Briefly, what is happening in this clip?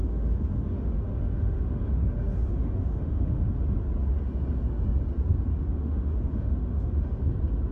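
Steady low road and engine rumble inside a car's cabin at highway speed.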